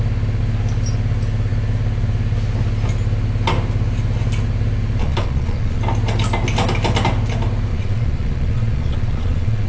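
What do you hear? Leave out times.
Pickup truck engine idling steadily.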